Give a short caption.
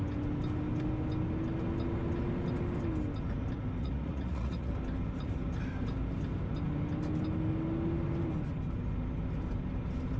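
International LoneStar semi truck's diesel engine heard from inside the cab, pulling up through the gears.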